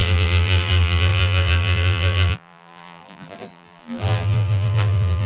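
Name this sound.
snowmobile engine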